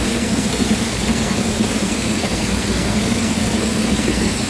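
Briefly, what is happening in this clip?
Water from an ornamental stone fountain splashing steadily, falling from the upper basin and spouts into the pool below.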